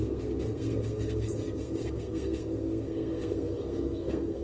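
A pigeon cooing over a low steady hum, with faint quick clicks in the first couple of seconds as a small screw is turned out with a screwdriver.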